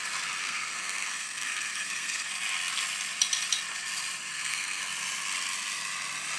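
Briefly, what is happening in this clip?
Motorized Thomas & Friends toy train engine whirring steadily as its small electric motor and plastic gears drive it along plastic track, with a few sharp clicks.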